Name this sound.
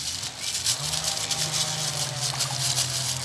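plastic bag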